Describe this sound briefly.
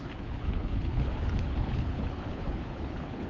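Wind buffeting the microphone, a steady rumbling noise without let-up.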